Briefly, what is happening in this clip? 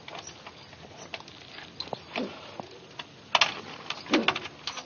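Scattered metal clinks and rattles of a wire-mesh pigeon cage and its latch being handled and opened, with a few short low calls from the pigeons inside.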